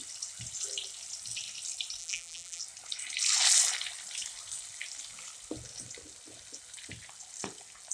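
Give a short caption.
Sheri fish pieces deep-frying in hot oil in an iron karahi.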